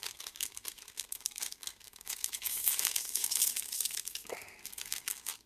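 Plastic wrapper of a Munch Nuts chocolate bar being torn open and crinkled by gloved hands. It crackles throughout, with a longer tearing sound about halfway through.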